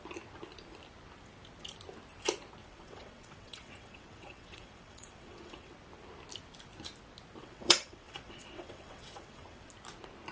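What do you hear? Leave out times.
Close-miked chewing and wet mouth sounds of a person eating fufu with ogbono soup by hand, with scattered sharp lip smacks and clicks, a few much louder than the rest.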